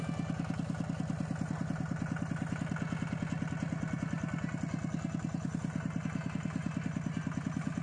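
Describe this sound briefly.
Single-cylinder diesel engine of a two-wheel walking tractor running steadily at idle, a fast, even chugging that does not change.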